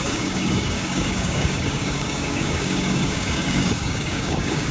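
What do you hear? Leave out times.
Steady hum and whir of an automatic polishing machine in operation: electric motors driving spinning fabric polishing wheels.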